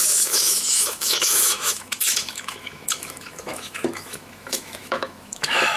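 Close-up eating sounds: a man chewing and sucking tender pork spine meat off the bone, with several breathy hissing sucks and a few sharp wet clicks.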